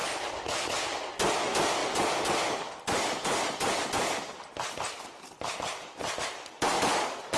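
Pistol fired rapidly, several shots half a second in quick strings with short pauses between them as the shooter moves between targets.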